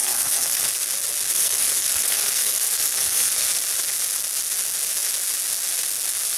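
Pyrotechnic fountains and sparklers spraying sparks, giving a steady hiss.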